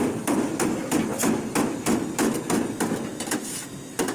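Two steel cleavers chopping shaved shawarma chicken on a flat steel tray: fast, uneven strikes of steel on steel, about three a second. The strikes pause briefly near the end.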